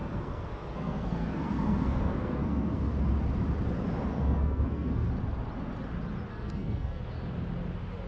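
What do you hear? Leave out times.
Road traffic running along a town street, with cars passing close by.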